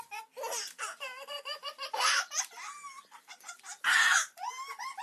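Small child giggling and squealing in quick high-pitched bursts, with two louder breathy laughs about two and four seconds in.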